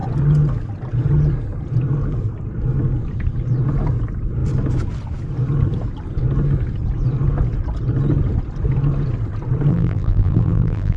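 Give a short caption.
Pedal drive of a Native Watercraft Slayer Max kayak running as it is pedalled.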